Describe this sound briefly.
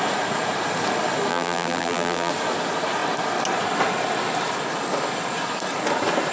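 Handheld butane blow torch running with a steady hiss as it flames split prawns on a charcoal grill.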